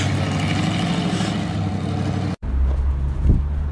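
Batmobile Tumbler replica's engine running with a steady low rumble as the car drives along the street. The sound cuts out for an instant about three-quarters of the way through, then the rumble resumes.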